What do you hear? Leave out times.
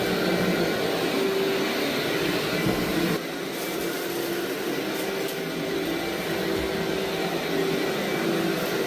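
Commercial upright vacuum running steadily while it is pushed over heavily soiled carpet, picking up grit and debris with a crunching sound.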